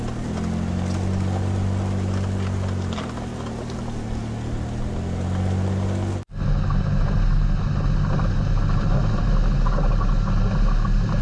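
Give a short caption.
Off-road vehicle's engine droning while driving.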